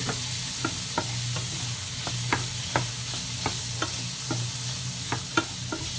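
Shrimp and squid sizzling in a nonstick frying pan while a wooden spatula stirs them, its strokes knocking and scraping on the pan two or three times a second. A cooker hood fan hums steadily underneath.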